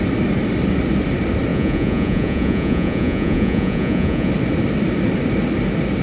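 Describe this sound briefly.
Steady background hum and hiss heard from inside a car with its engine running.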